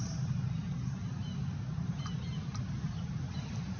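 A steady low rumble, with a few faint short high chirps and ticks over it.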